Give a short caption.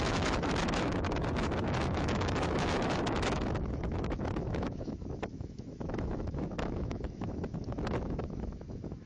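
Heavy wind buffeting the microphone, loud enough to overload the recording, with gusts coming and going.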